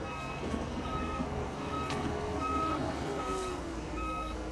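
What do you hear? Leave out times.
A Hidromek backhoe loader's diesel engine running, with a reversing alarm sounding a steady train of beeps. Voices are heard in a quieter stretch.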